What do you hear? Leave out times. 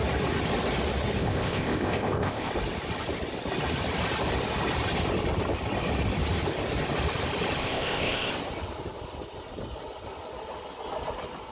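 Passenger train coaches passing close on the adjacent track.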